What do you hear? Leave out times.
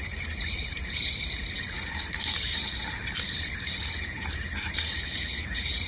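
Eastern box turtles biting and snapping at dry food sticks on a plastic tray: scattered sharp little clicks and ticks, about eight of them, over a steady faint hiss.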